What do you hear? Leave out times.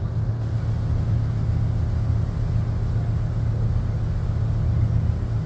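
Steady low mechanical rumble, like a running motor, unchanging throughout.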